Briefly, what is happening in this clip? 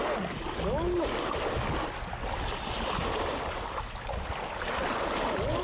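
Small lake waves lapping and washing up onto a gravelly shore, a steady wash of water with gentle surges.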